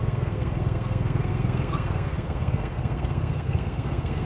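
Motorbike engines idling in street traffic while stopped at a red light: a steady low engine sound.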